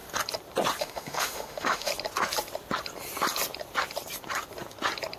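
Footsteps crunching on a frosty gravel path at an even walking pace, about two steps a second.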